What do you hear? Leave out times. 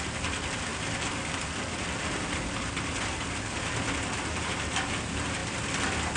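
Steady faint hiss of a trail camera's recording, broken by a few faint clicks.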